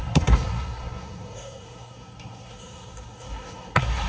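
A volleyball bounced twice on a wooden gym floor, then faint short squeaks of shoes on the floor. Near the end comes one sharp slap: a hand striking the ball on an overhand serve.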